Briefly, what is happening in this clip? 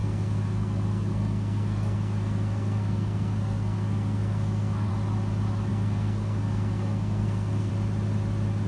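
Cabin noise of a moving Taiwan Railways electric train.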